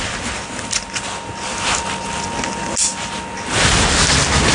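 Soft handling of a paintball mask worn on the face: quiet rustling with one sharp click about three seconds in.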